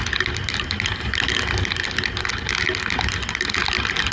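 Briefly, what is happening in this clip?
Raindrops striking the microphone in a dense, irregular patter of small clicks during a scooter ride in the rain.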